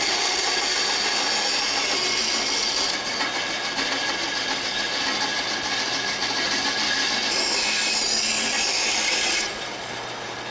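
Bandsaw running and cutting through a thin strip of hardwood, shaping the contour of a wooden spoon handle, with a steady saw noise over a low motor hum. The cutting noise stops sharply about nine and a half seconds in, leaving a quieter steady hum.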